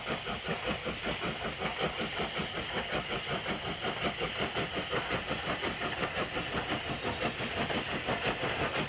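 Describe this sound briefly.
Southern Railway Schools class three-cylinder 4-4-0 steam locomotive working a passenger train.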